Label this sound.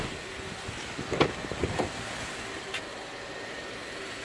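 knock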